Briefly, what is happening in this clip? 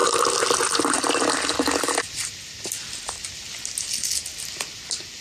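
Hot tea poured from a metal kettle into a glass cup.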